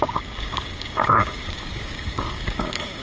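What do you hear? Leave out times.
Underwater sound picked up by a GoPro in its housing on a freedive.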